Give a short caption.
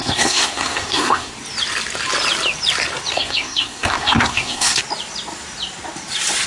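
Scattered, irregular sharp knocks and clicks.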